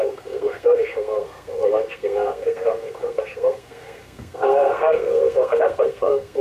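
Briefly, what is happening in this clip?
A caller's voice speaking over a telephone line, thin and narrow in tone.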